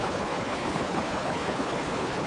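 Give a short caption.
Rushing, turbulent white water: a steady, even rush of water noise with no break or change.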